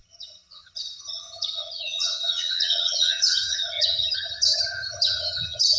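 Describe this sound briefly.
Small songbirds chirping.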